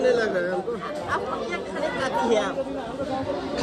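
Several people talking at once in a murmur of chatter. A single sharp click or knock comes just before the end.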